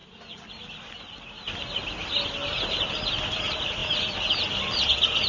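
Chickens calling: many short, high chirps overlapping continuously, louder from about one and a half seconds in.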